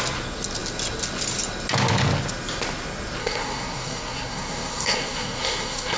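Keys jingling with small clicks, and a door shutting with a single thud about one and a half seconds in.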